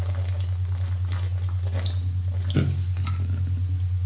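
A person gulping and swallowing a fizzy drink from a glass bottle, faint and wet, with a slightly louder swallow about three seconds in, over a steady low hum.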